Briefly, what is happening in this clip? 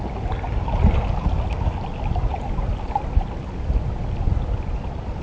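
Water lapping and trickling against the hull of a small jet boat, with a few light clicks.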